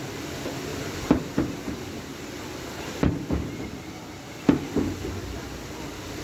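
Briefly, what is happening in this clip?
Aerial firework shells bursting.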